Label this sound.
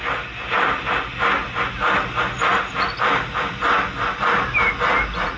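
model steam locomotive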